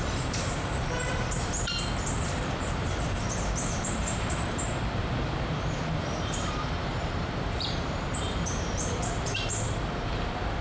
Ondina, Salvador - Bahia, Brazil - A small urban farm.
The most beautiful urban garden. Mango, Passion Fruit, Coconut and Papaya Trees. Dogs, Cats, Tortoises, Turkeys and Chickens, and of course the ambience of Brazil.
- Ondina, Salvador - Bahia, Brazil, 26 May